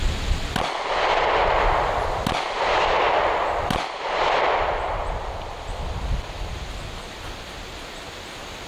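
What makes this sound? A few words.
pistol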